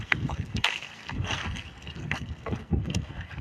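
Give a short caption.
Wind buffeting the microphone and choppy sea slapping against the hull and outrigger of a small outrigger fishing boat, with scattered knocks and splashes.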